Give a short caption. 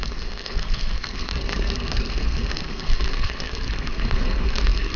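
Skis sliding and scraping over packed snow: a low rumble with a steady crackle of small clicks.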